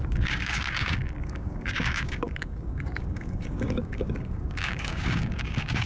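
Kitten crunching dry cat food right at the microphone, in three bouts of crackly chewing with quieter pauses between them.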